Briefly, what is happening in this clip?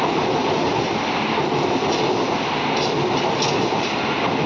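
Passenger train coaches rolling past on an adjacent track: a steady rumble of steel wheels on rails with a few light clicks.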